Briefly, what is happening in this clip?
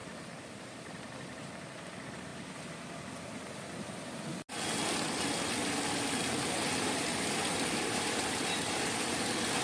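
Heavy rain falling on a waterlogged street, with passing traffic.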